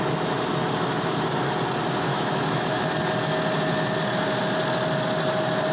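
Tractor engine running steadily at the boat ramp, with a steady whine over it.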